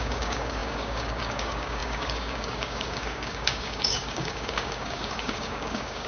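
Coconut-milk curry with snakehead fish and noni leaves simmering in a metal wok: a steady bubbling fizz with scattered small pops, and one short sharp click about three and a half seconds in.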